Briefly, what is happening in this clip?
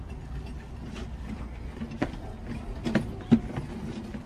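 Plastic garden cart rattling and clattering on dirt as goats climb on it and push it about, with scattered sharp knocks.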